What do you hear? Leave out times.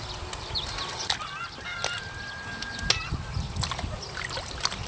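Poultry calling intermittently in the background.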